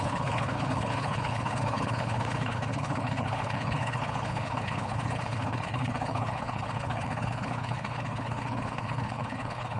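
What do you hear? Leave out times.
Shifeng 350L mini tractor's diesel engine running steadily while spraying, slowly fading as the tractor moves away.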